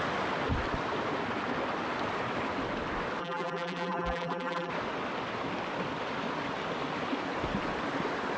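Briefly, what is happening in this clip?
Shallow rocky creek running fast over stones and small cascades: a steady rush of water.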